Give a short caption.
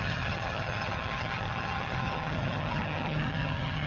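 Massey Ferguson 385 tractor's diesel engine running steadily under load while pulling a chisel cultivator through dry soil.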